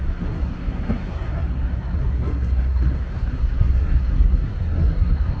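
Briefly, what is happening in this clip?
Diesel engine of a Mercedes-Benz Sprinter 516 CDI van idling with a steady low rumble.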